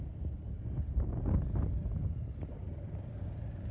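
Wind buffeting the microphone on a moving motorcycle, over the low rumble of the bike and the road.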